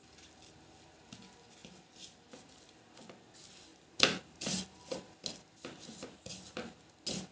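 Fingers rubbing and pressing spice powder onto pieces of eel on a plate: faint rubbing at first, then from about four seconds in a run of short scratchy taps, about three a second, the first the loudest.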